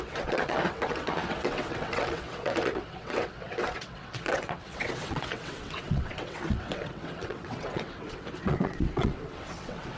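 Goats shuffling and nosing about in dry straw at close range: irregular rustling crackles and clicks. Near the end come a few dull low thumps as a goat's body brushes against the microphone.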